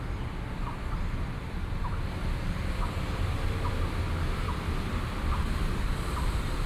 in the Park, Hot weather, Birds
Zuoying District, 左營大路2-70號